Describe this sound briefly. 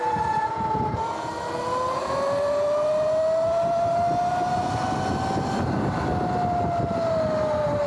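Sur-Ron electric dirt bike's motor and primary chain drive whining while riding.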